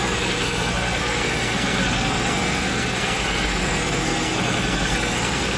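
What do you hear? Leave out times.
Aquarium filter pump running, with the steady rush and trickle of circulating water.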